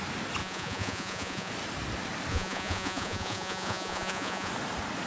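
Steady rush of muddy floodwater flowing past, with a few low bumps of wind on the microphone.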